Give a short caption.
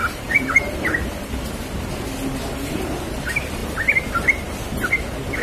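Yellow-vented bulbul singing.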